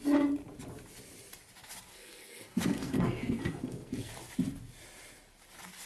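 Rust-seized pivot joint of a large blacksmith's tin shear creaking and groaning in several short strokes as the handles are worked open and closed, metal grinding on rusted metal: the joint is stiff with rust.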